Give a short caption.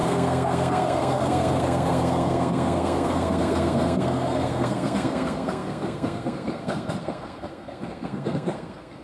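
JR East GV-E400 series diesel-electric railcar running along the platform track: a steady engine and motor hum with wheel clatter on the rails.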